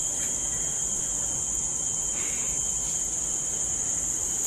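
Steady, high-pitched drone of a tropical forest insect chorus.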